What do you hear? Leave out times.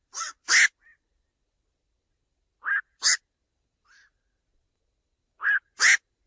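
Black-crowned night heron giving short, harsh 'quok' calls, its flock-gathering call.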